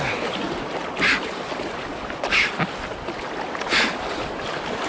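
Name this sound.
paddling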